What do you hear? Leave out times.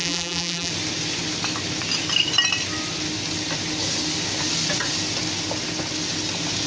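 Okra with garlic and onion sizzling in a nonstick frying pan while being stirred and tossed with a wooden spatula. A few knocks and scrapes of the spatula against the pan.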